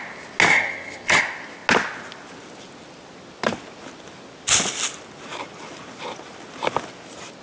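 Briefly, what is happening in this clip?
Hammer blows driving a steel tent-pole stake into the ground.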